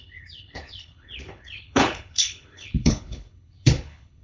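Betting chips clacking on the craps table as they are set down and stacked, several sharp clicks from about two seconds in. Before them, a run of short high chirps that fall in pitch, like a small bird's.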